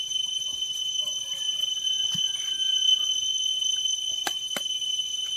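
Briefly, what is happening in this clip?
Insects droning in the undergrowth, a steady high-pitched tone.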